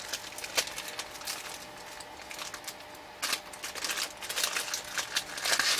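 Irregular light clicks and rustling of small things being handled, busiest from about three and a half seconds in.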